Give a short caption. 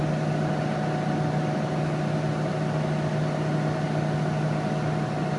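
Steady hum of machinery in a wind tunnel test section with a low drone.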